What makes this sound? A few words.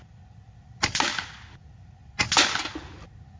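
air rifle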